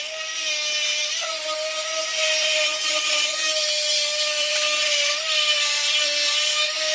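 Cordless random orbital sander running against a boat deck, a faint steady motor whine whose pitch wavers slightly as the pad is pushed around.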